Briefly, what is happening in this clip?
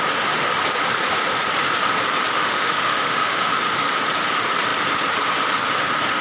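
Hailstorm: hailstones pelting roofs and hard surfaces in a dense, continuous clatter, with a steady high-pitched tone running through it.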